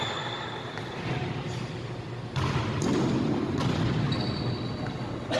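Volleyball being struck again and again during a rally, sharp smacks about a second apart, with a couple of high sneaker squeaks on the hardwood court, all echoing in a large gymnasium.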